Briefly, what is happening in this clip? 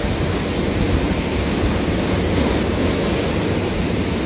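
Steady rush of wind buffeting the microphone, over the low wash of stormy sea surf.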